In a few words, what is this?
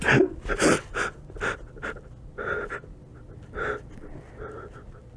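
breathing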